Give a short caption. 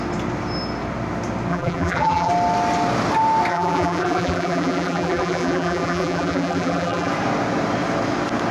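MTR M-Train pulling to a stop at a station platform.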